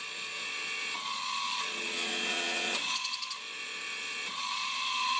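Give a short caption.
Hydraulic pump running while a TTZ low-profile hydraulic torque wrench ratchets on a nut.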